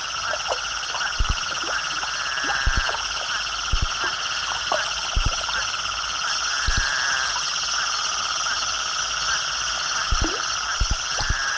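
A dense chorus of spadefoot toads calling, with many overlapping calls blending into a steady drone. A few short low thumps are scattered through it. It is a breeding chorus: the toads calling to advertise for mates.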